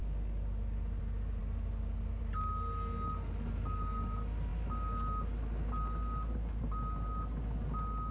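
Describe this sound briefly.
Cat excavator's diesel engine running steadily.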